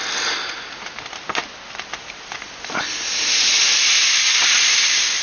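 Fine magnetite powder sliding off a sheet of paper into a glass jar, making a high hiss that swells and fades over the last few seconds. A single sharp tap comes about a second in.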